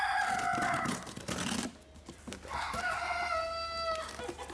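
A rooster crowing twice, each crow a long call of about a second and a half with a slightly falling pitch, about a second apart.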